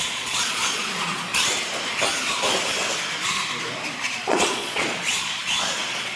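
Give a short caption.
Radio-controlled monster truck running over a hard floor and ramps: motor and tyre noise, with several sharp knocks as it lands or hits the ramps.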